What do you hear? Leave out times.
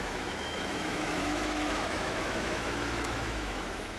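A column of ambulance vans driving slowly past one after another, their engines and tyres swelling and fading as each goes by.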